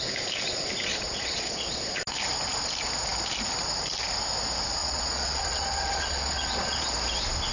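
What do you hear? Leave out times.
Insects trilling steadily in chorus, several high-pitched drones layered at once.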